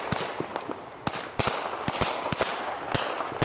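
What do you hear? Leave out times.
Consumer aerial fireworks going off in quick succession: a continuous crackle of bursting effects laced with many sharp pops and cracks.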